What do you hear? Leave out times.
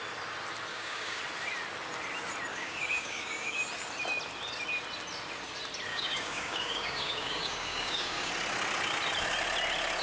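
Several birds singing, short chirps over a steady background haze.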